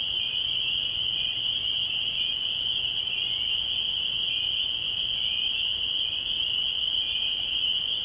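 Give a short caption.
Dense chorus of frogs calling, an unbroken high-pitched shrill that holds steady throughout.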